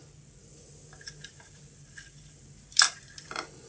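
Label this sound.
handling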